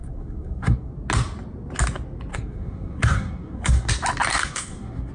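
Sharp clicks and clacks of a semi-automatic pistol being handled, its slide worked by hand. The clicks are scattered, then come as a quick cluster of several about three and a half seconds in.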